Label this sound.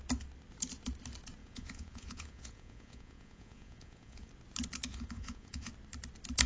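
computer keyboard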